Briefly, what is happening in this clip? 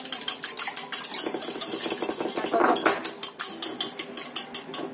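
Eggs and sugar being beaten by hand in a bowl.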